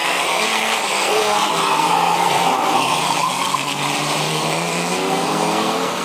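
Dirt-track race car engines at high revs as the cars come through a corner, their pitch rising and falling with the throttle.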